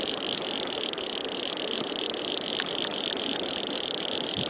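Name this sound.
fishing reel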